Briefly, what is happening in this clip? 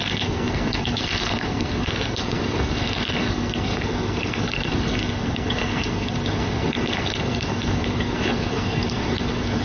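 Close-miked wet mouth sounds of chewing creamy pasta.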